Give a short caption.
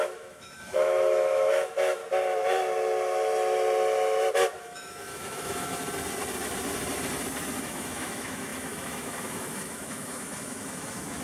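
Steam whistle of a 30-inch gauge replica Shay geared steam locomotive.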